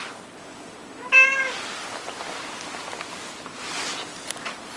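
A domestic cat meows once, a short call about half a second in. Soft rustling and a few light taps follow.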